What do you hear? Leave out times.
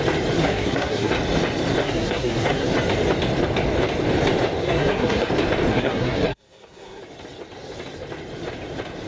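Recording of a real British freight train's wagons rolling past with a clickety-clack over the rail joints.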